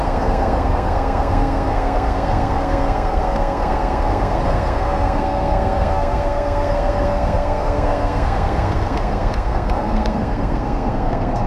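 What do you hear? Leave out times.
Race car engine heard from inside the stripped cabin, pulling hard at speed with its pitch climbing slowly in a high gear, over steady road and wind noise.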